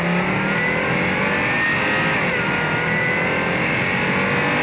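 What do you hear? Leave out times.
Engine-bay recording of a 2007 Volvo XC70's 2.5-litre turbocharged inline-five.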